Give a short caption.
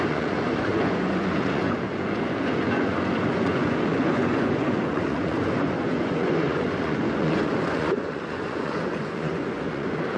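Steady wind noise on the microphone over choppy river water, with a low engine drone underneath.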